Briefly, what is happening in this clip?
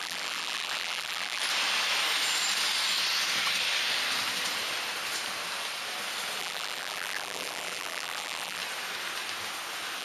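HO-scale model trains running on track: a steady hiss of wheels and motors with many scattered clicks.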